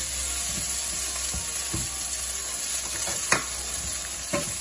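Diced char siu sizzling in hot oil in a wok as a silicone spatula stirs it, with a few sharp knocks of the spatula against the pan, the loudest about three and a half seconds in.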